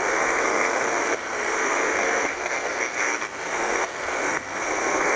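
Steady radio static: hiss from a shortwave radio receiver on an open channel between transmissions from the distant station, dipping briefly a few times.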